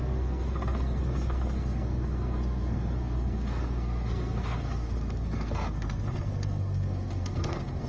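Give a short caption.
Steady low rumble of a moving road vehicle, its engine droning with a pitch that shifts a few times as it drives, with faint rattles over it.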